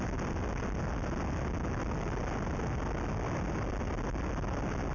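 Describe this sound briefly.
Honda Integra Type R driving along at a steady speed, heard as a loud, even rush of wind and road noise with no clear engine note.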